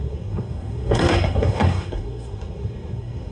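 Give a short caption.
Short clatter of steel locking-plier clamps being handled on a workbench, in two bursts.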